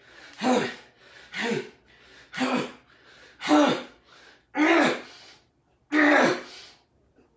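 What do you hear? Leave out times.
A man breathing hard through a set of deep push-ups on push-up bars.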